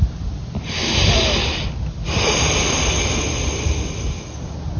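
A person breathing near the microphone: a long hissy breath about half a second in, a brief pause, then a second, longer breath.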